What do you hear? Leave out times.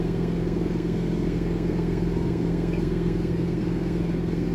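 Heavy machinery running at a steady pace: a constant low drone with a strong hum, as the container gantry crane works overhead.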